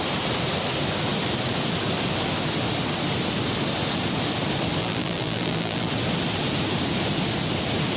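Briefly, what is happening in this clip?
Steady roar of a large waterfall in heavy flow, white water pouring over rock ledges.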